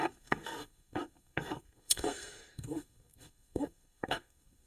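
A metal spoon scraping and clinking against the food and its container in a run of short, irregular rasps and taps, with one longer scrape about two seconds in.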